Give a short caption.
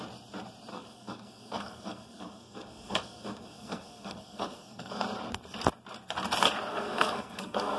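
Canon inkjet printer printing.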